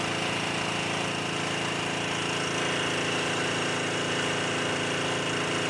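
Engine on an electrofishing boat running steadily: a loud, even drone with a faint high whine above it.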